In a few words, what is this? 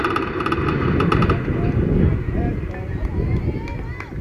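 softball bat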